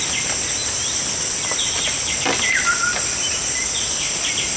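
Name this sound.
insects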